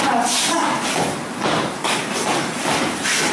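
Dancers' shoes stepping and sliding on a wooden floor during partnered swing dance footwork, with a few sharp steps about one and a half seconds in.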